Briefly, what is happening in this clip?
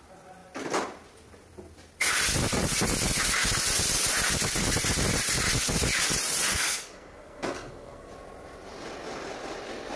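Light metal clicks and taps of piston and connecting-rod parts being handled at the engine block.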